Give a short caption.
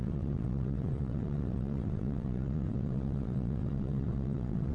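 Steady low roar inside an airliner's cabin.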